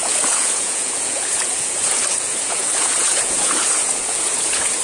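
Rushing river current, with a few splashes from wading through it.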